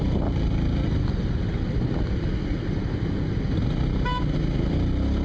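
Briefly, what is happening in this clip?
Motorcycle engine in city traffic.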